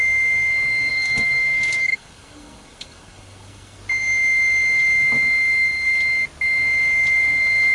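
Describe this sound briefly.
Radio-controlled Tonka Cranemaster crane's electric motor driving the hoist and swing, giving a steady high-pitched whine over a low hum. It runs in three spells with short pauses between them, and there are a few faint knocks from the mechanism.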